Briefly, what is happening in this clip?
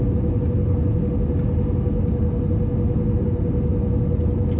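Loud, steady cabin noise of an Airbus A320-family airliner on final approach, heard from a window seat over the wing: engine and airflow rumble with a steady hum held throughout.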